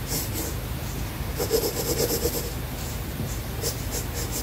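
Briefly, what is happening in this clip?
Pencil sketching on sketchbook paper: faint scratching strokes that start and stop.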